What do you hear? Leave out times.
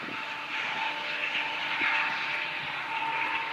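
Diesel locomotive engine drone as Metra MP36 425 pulls its train away, fading gradually, with a steady whine running through it and scattered knocks from the moving train.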